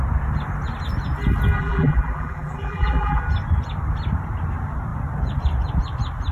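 Small birds chirping in short, quick falling notes, in clusters about half a second in and again near the end, over a low rumble of wind on the microphone. Twice, around one and a half and two and a half seconds in, a longer pitched call from another bird sounds.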